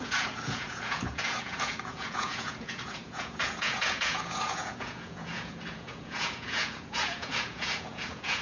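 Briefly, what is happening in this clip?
Several cats eating canned pâté cat food.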